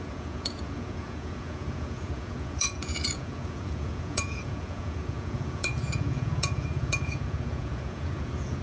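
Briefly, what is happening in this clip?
Metal spoon clinking against a ceramic bowl and plate while serving scrambled egg: about seven sharp, ringing clinks.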